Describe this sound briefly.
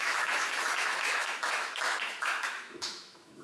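Audience applauding.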